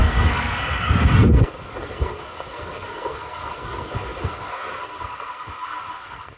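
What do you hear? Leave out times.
Street traffic.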